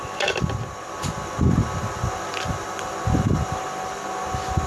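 Electric fan running steadily with a constant hum. A few light clicks and low dull thumps of handling sound over it.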